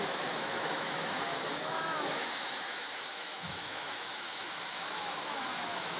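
Steady loud hiss of steam escaping from around the cylinders of GWR Castle-class 4-6-0 no. 5043, with faint crowd chatter beneath. The hiss eases slightly near the end.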